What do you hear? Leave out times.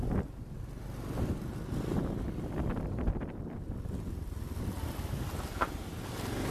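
Wind buffeting the microphone on a moving motorbike, over the steady rumble of the bike's engine and road noise.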